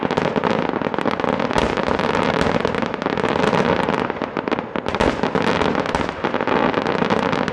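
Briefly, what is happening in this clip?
Aerial fireworks display.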